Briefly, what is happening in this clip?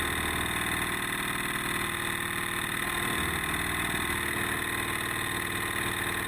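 An engine running steadily.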